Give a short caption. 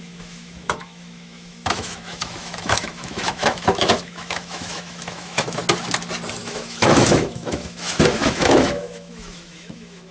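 Cans and cardboard cases of canned drinks being handled, shuffled and set down on a wooden counter: irregular clatter, rustling and knocks.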